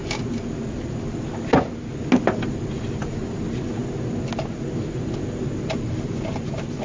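Sharp metal clicks and knocks of a hand tool working the distributor's hold-down bolts on an engine. One loud knock comes about one and a half seconds in and two quicker ones follow, with fainter ticks scattered around them.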